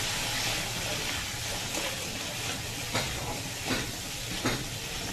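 Crab pieces sizzling as they fry in hot mustard oil in a metal wok, stirred with a metal spatula that scrapes and knocks against the pan every second or so.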